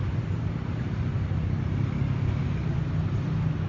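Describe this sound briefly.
Steady street traffic rumble.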